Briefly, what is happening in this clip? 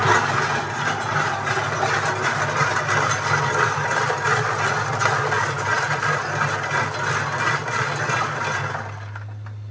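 Bottle corking machine starting up.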